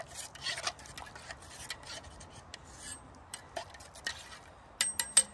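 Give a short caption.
Metal spoon stirring soup in a small stainless steel billy can, scraping and clinking against its sides.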